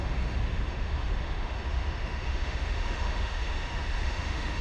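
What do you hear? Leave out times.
Steady rushing of a shallow creek running over gravel and rocks, with a deep rumble underneath.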